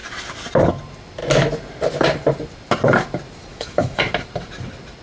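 Wooden birdhouse kit parts being handled and set down on a wooden workbench: a string of irregular wooden knocks and clacks, about six or seven in all.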